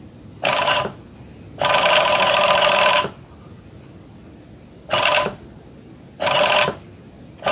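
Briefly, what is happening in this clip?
Industrial overlock sewing machine stitching a picot edge in stop-start runs.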